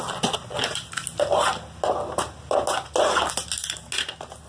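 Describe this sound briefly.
Plastic shrink-wrap overwrap being torn and crinkled off a cardboard trading-card blaster box, in irregular crackles and short tears; the wrap is hard to get off.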